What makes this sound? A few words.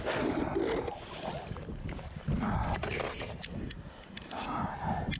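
man's voice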